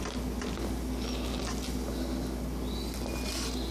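A dog chewing corn on the cob: faint, scattered crunches and clicks over a low steady hum.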